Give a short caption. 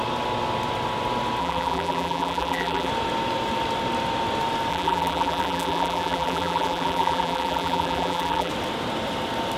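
A saucepan of Coca-Cola at a rolling boil, bubbling steadily as the water boils off, with a faint steady tone underneath.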